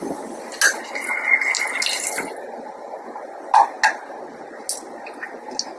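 Silicone spatula stirring thick soy-sugar glaze in a small stainless steel pan: a few scattered soft clicks and knocks of the spatula against the pan, the loudest about three and a half seconds in, with a brief scraping stir near the start.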